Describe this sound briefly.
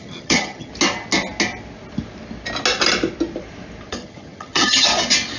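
Metal utensils clinking and scraping against a stainless steel pot and a plate, in irregular clusters, as beef on the bone is lifted out of broth and laid on the plate.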